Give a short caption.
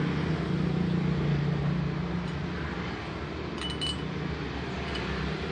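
Road traffic passing by.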